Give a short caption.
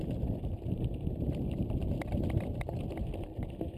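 Mountain bike riding a stony dirt track: tyres rumbling and crunching over gravel and loose stones, with a steady rattle and clatter of knocks as the bike bounces over bumps.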